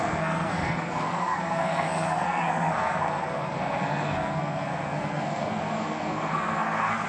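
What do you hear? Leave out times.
A pack of ministox race cars running together around a tarmac oval, their small engines revving and easing off through the bend in a steady, overlapping racket.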